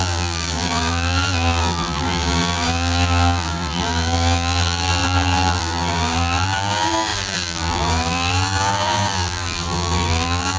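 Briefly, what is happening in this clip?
Backpack petrol brush cutter cutting grass.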